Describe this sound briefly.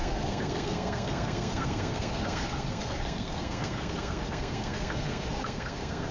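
Steady rain splashing onto water: an even hiss with many individual drops plinking through it.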